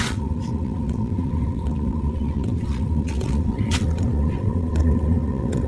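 12 V 5 kW diesel air heater running just after combustion has started: a steady low drone from the burner and blower with a steady higher whine over it, and a few sharp clicks.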